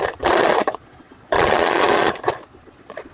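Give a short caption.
Sewing machine stitching in short runs.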